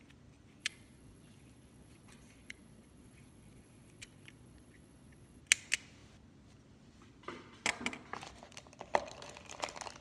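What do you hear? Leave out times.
Clear plastic toy wrapper crinkling as it is handled and torn open by hand.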